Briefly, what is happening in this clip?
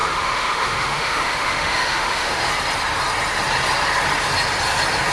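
Steam locomotive 34039, a rebuilt BR 'West Country' class pacific, rolling slowly past with its train.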